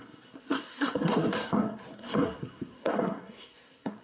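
Irregular knocks and rubbing as a bike saddle's clamp assembly is worked down onto a Peloton seat post, hard parts bumping against each other.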